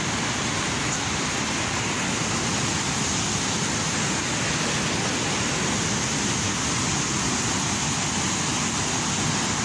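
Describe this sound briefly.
River rapids rushing over rocks: a steady, even sound of white water.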